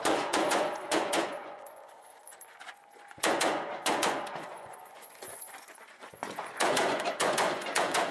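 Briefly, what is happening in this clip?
Rapid semi-automatic fire from a Mega Arms Megalithic AR-15 rifle, shot after shot in several fast strings broken by short pauses.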